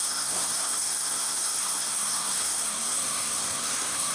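Steam hissing steadily from the vertical boiler's pop-off safety valve, which is partly lifting as the boiler sits near its 90-pound setting.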